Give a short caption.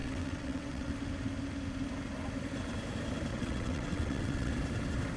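Honda Transalp 700's V-twin engine running under way through a series of bends, its pitch rising and falling with the throttle.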